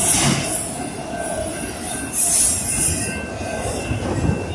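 Freight train of autorack cars passing through a grade crossing: steel wheels running over the rails in a continuous loud rush, swelling louder about two and a half seconds in.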